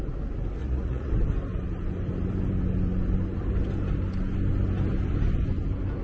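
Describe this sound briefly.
Off-road vehicle's engine running as it drives a rough dirt trail, with a steady low rumble and a few sharp knocks and rattles.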